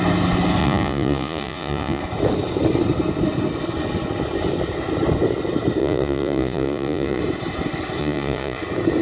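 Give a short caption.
Studebaker US6 6x6 army truck's Hercules straight-six petrol engine driving through soft riverbed sand.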